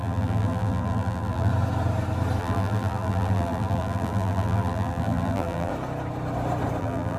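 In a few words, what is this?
motorcycle engine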